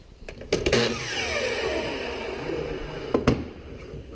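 Hitachi miter saw switched on briefly, then its blade coasting down with a falling whine. Two sharp knocks near the end.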